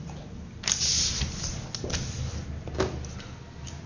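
A sheet of paper rustling as it is slid and turned on a tabletop, loudest about a second in, followed by a few light taps.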